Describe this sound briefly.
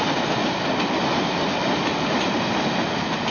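Freight train of open-top hopper cars rolling past close by: a steady, loud noise of steel wheels on rail.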